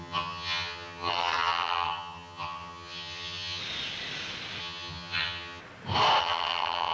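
Controlled, forceful breathing of a karateka performing Goju-ryu Sanchin kata: two loud, drawn-out hissing exhalations about five seconds apart, with short softer breaths and a long quiet hiss of breath between them.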